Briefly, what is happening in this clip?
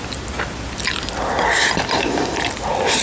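Close-up eating sounds: a man chewing and biting a mouthful of rice and stir-fried black bolete mushroom, with irregular soft clicks and smacks.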